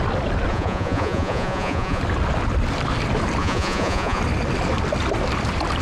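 Steady rumble of wind and water around a small fishing boat on open water, with a few faint clicks near the end.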